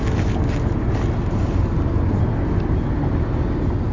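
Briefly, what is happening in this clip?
Steady low rumble of street traffic, with a few faint crackles.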